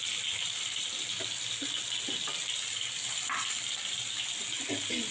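Steady sizzling hiss of fish frying on the stove, with a few light clicks of cookware and one sharp clack about three and a half seconds in.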